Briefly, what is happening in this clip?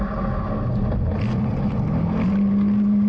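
BMW E30 316i rally car's four-cylinder engine, heard from inside the cabin.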